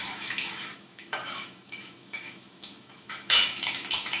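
Flat metal spatula stirring and scraping in a kadai as mustard seeds, urad dal and cumin fry in hot oil for a tempering, over a light sizzle. Irregular scrapes, with a louder one about three and a half seconds in.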